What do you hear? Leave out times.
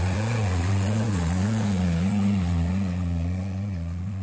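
An off-road 4x4's engine running under load as it climbs a track of loose rock.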